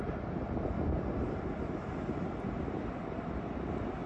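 Wind buffeting the microphone outdoors: a steady, rough low rumble with no distinct events.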